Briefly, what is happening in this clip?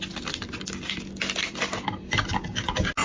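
Foil instant-coffee sachet crinkling as it is shaken and emptied into a mug.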